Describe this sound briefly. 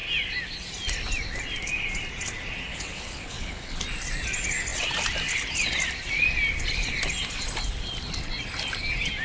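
A chorus of many birds chirping and calling without a break, with a low rumble underneath and a few short clicks scattered through.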